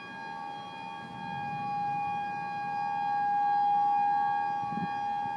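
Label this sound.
warning siren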